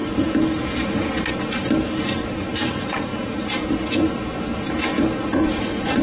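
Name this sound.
polystyrene foam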